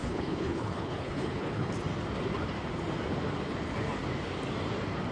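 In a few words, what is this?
traffic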